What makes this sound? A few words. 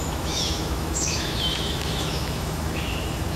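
bird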